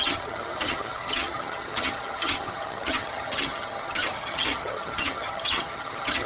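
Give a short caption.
FarmDroid FD20 electric field robot driving along the crop rows.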